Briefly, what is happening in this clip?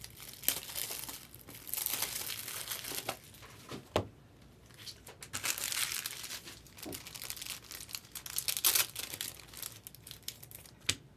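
2021 Bowman Draft Sapphire trading-card pack wrappers being torn open and crinkled, in several bursts with quieter gaps between them, with sharp clicks from the cards and packs being handled.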